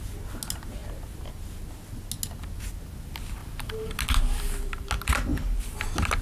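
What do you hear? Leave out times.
Mechanical keyboard with Gateron Oil King v2 linear switches being typed on in uneven spurts.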